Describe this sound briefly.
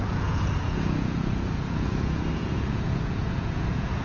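Steady low engine and road rumble of driving through busy city traffic.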